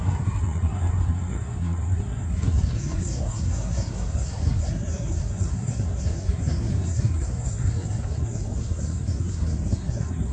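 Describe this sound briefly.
Outdoor evening ambience.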